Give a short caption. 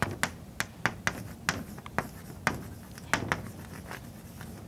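Chalk tapping and scraping on a blackboard as words are written out by hand: clusters of sharp taps with short pauses between them.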